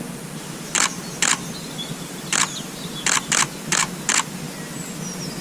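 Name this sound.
camera shutter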